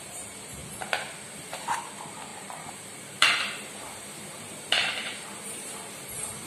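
Kitchen handling noise at a frying pan: a few light clicks, then two sharp clattering knocks about three and a half and five seconds in, as cashew nuts are tipped from a plate into ghee in a nonstick kadai and the plate is set down on the counter.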